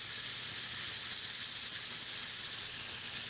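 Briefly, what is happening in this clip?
Shrimp frying in olive oil in a pan, a steady sizzle.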